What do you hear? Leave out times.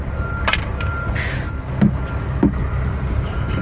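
Heavy truck with its engine running low and steady, letting off two short hisses of air.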